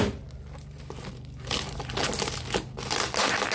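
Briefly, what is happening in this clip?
Plastic parcel wrapping over black bubble wrap being crinkled and torn open by hand, in irregular bursts.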